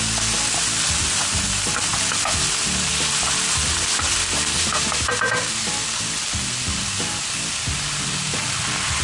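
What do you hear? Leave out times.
Ground pork sizzling in chili oil in a hot nonstick frying pan while a wooden spatula stirs it, scraping and knocking against the pan now and then.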